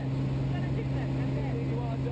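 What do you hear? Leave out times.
Small propeller plane's engine and propeller droning loudly and steadily, heard from inside the cabin, with a constant low hum.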